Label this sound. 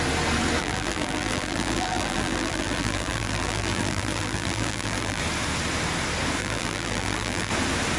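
road roller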